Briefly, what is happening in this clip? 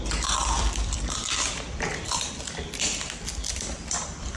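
Young macaques biting and chewing crunchy tube-shaped snacks: irregular crisp crunches and mouth sounds.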